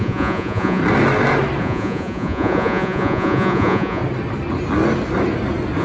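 Monster truck engine running loud and revving, its pitch rising and falling.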